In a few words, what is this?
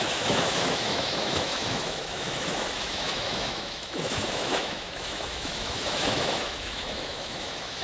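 waves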